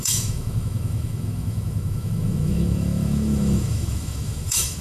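White-rumped shama (murai batu) making its kretekan call: a sharp, dry click just after the start and another near the end, over a steady low rumble.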